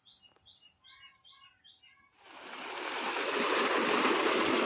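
A small bird chirps in quick, short repeated notes. About halfway through, the heavy, steady rush of a tubewell's outlet pipe pouring water into a concrete tank swells in and becomes much the loudest sound.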